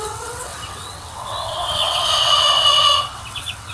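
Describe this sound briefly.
Week-old Muscovy ducklings peeping faintly.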